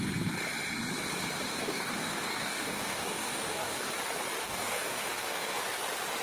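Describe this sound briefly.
Pulling tractor with three turbocharged Allison V-1710 V12 aircraft engines running flat out during a pull: a loud, dense, steady noise without a distinct engine note.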